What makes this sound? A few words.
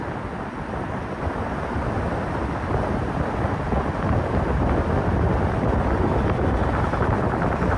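car wind noise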